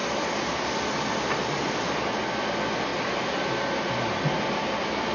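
Lapping machine running: a steady motor whir with a few faint steady tones in it, and one brief low bump about four seconds in.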